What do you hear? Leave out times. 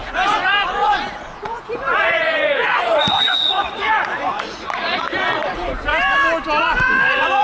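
Football players shouting and calling to each other across the pitch, several voices overlapping.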